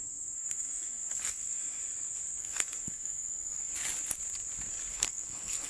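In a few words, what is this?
insects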